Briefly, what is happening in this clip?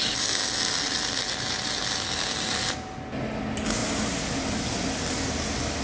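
MIG welding arc crackling and buzzing steadily as weld is laid downhand on a steel excavator bucket. It is broken by a few short gaps.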